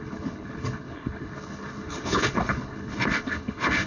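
Chef's knife slicing a carrot into rounds on a wooden cutting board. It is quiet at first, then from about halfway there are several sharp knocks as the blade cuts through and strikes the board.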